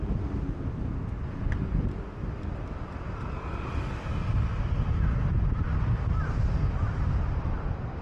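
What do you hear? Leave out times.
City street traffic with heavy wind rumble on the microphone from riding, a steady low roar throughout.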